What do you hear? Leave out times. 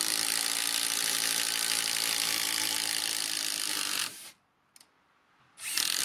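HiKOKI WH36DC 36 V triple-hammer impact driver hammering a large stainless coach screw into timber under heavy load.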